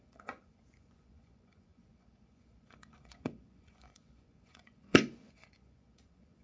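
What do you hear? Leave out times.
Scattered crinkles, crackles and small clicks as glitter sequins and flat plastic confetti pieces are handled and dropped into a tray of slime.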